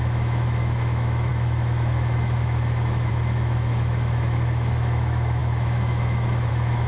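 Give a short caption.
Light single-engine aircraft's piston engine and propeller droning steadily, heard from inside the cockpit cabin, with a strong low hum.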